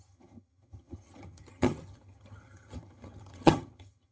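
Large cardboard model-kit box being handled and turned over by hand: soft scraping and rustling, with two sharp knocks against the box, one about one and a half seconds in and a louder one near three and a half seconds in.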